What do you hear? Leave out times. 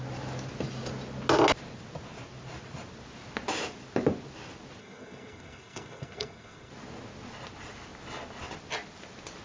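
Hand marking tools handled on a wooden workbench.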